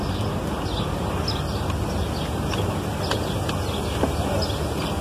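A few light metal clicks and taps from a screwdriver working at the crankshaft thrust washers of a Caterpillar 3204 engine block, over a steady low background rumble with faint high chirps.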